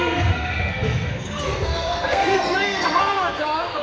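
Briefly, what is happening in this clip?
Basketball game in a gym: a basketball bouncing on the hardwood floor under constant overlapping voices of players and spectators, with echo from the large hall.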